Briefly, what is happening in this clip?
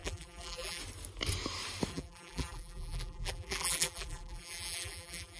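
Plastic sleeve pages of a card binder rustling and crinkling as they are handled and turned.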